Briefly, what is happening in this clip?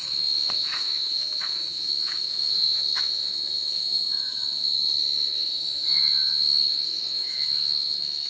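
Night insects, such as crickets, calling in a steady high-pitched drone, with scattered faint ticks and a few short chirps.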